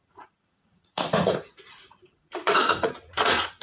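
Plastic base of a juicer-blender being handled and tipped on a wooden floor: two spells of rattling, scraping clatter, about a second apart, the second one longer.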